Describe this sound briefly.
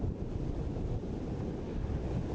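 Wind blowing on the camera's microphone, a steady low rush with irregular buffeting, mixed with the wash of choppy sea waves.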